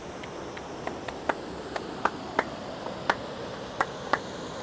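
River water flowing steadily, with about a dozen sharp, irregular clicks and taps over it.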